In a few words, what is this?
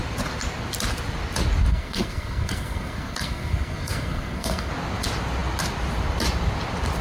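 clicking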